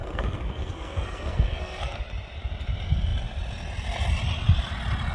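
Single-cylinder two-stroke OS GT33 petrol engine of a radio-controlled Extra 330 running in flight, its drone gliding gently in pitch and growing louder toward the end as the plane comes in low. A heavy, uneven low rumble of wind on the microphone runs under it.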